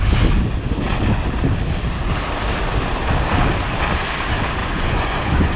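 Car driving slowly: steady low road and engine rumble, with wind noise on the microphone.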